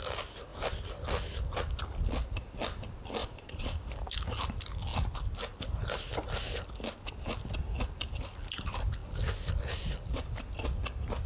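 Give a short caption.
Close-miked biting and chewing of crisp raw cabbage leaves and spicy rice-noodle salad: a run of sharp crunches with chewing between them.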